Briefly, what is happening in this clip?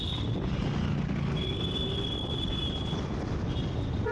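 The steady rumble of riding a scooter in city traffic.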